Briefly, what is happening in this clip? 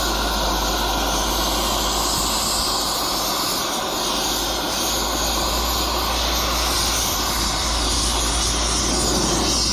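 Oxy-fuel cutting torch running with a steady hiss as it cuts through the steel of a scrap electric motor's core and shaft.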